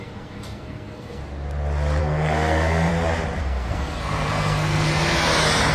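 A motor vehicle's engine running close by on a street, coming up loudly about one and a half seconds in and passing with a swell of tyre and engine hiss.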